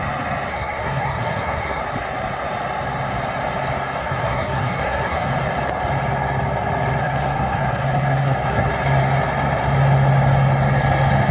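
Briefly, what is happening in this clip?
Farm tractor's diesel engine running steadily under load while pulling a hay tedder.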